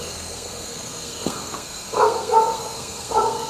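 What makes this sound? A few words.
dog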